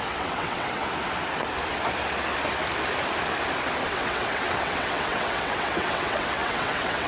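Muddy floodwater in a flooded wadi, rushing steadily over and around rock shelves, with a brief tick about one and a half seconds in.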